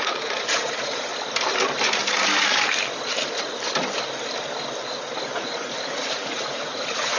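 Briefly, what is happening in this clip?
Night insects chirping with steady high tones, and a few light metal clinks of a utensil against the pot.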